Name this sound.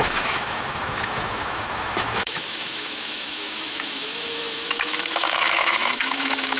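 hand tools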